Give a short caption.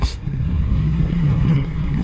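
Yamaha MT motorcycle engine running steadily under way, with wind rushing past.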